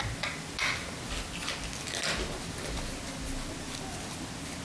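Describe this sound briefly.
Small screwdriver working the screws of a linear guide carriage's end plate: faint, irregular small clicks and ticks of the tip and screw.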